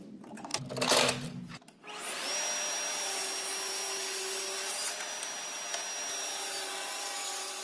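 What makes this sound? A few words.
table saw, drill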